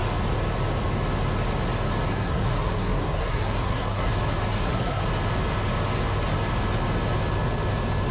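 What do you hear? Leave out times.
Tour helicopter running steadily, heard from inside the cabin: a constant low drone of rotor and engine that holds the same level throughout.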